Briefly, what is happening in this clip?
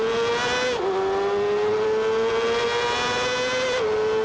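Honda CBR600RR inline-four engine at full throttle.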